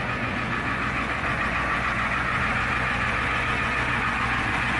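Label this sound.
diesel engine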